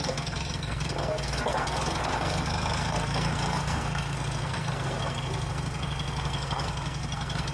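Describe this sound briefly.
Tractor engine running steadily while it tows a non-running car.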